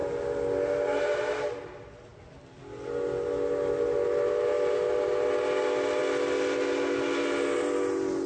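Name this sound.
steam whistle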